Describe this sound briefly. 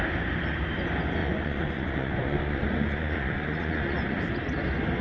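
Steady outdoor city background noise: a constant hum of distant road traffic, with no single sound standing out.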